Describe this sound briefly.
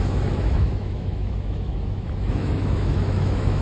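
Diesel engine of an articulated truck running at low revs, a steady low hum.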